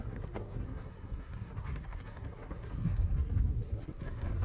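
Riding noise from a Norco Sight VLT electric mountain bike on a dirt trail: a low wind rumble on the microphone with quick knocks and rattles from the tyres and bike over the ground, louder from about three seconds in.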